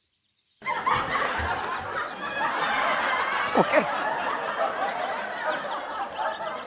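Sitcom laugh track: a crowd of many people laughing together, starting about half a second in.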